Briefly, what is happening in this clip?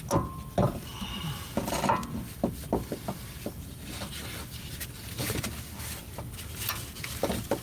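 Irregular metallic clinks, knocks and scrapes as a replacement starter motor is worked into place against the Infiniti G35's transmission and brackets.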